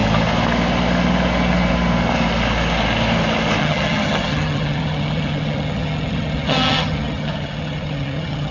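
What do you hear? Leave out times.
Compact tractor's engine running as it is driven, its pitch rising and falling repeatedly with the throttle.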